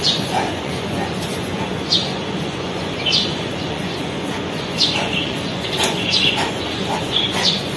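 Small birds chirping: short, high, downward-sliding chirps every second or two, over a steady background hiss.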